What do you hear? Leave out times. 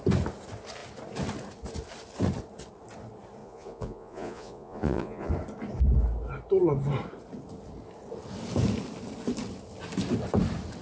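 A rowboat hull being handled and carried: scattered knocks and footsteps.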